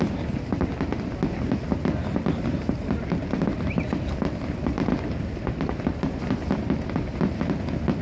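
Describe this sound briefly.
Fireworks display going off.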